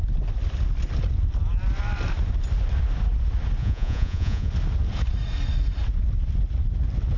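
Strong wind buffeting the microphone, a heavy, fluttering low rumble, over wind and waves around the anchored boat. A short, wavering pitched sound rises and falls about one and a half seconds in.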